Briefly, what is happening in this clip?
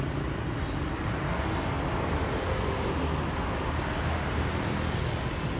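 Busy street traffic, mostly motorbikes with some trucks and buses, passing steadily.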